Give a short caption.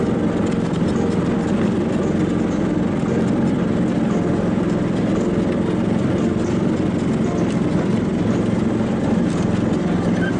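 Small Briggs & Stratton 144cc single-cylinder four-stroke engine running steadily, driving a homemade wooden truck along.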